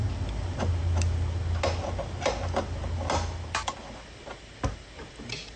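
Ratcheting wrench clicking in a string of short, irregular strokes as a Teflon-taped plug is tightened into the air compressor's regulator port. A low steady hum runs underneath and stops about two-thirds of the way through.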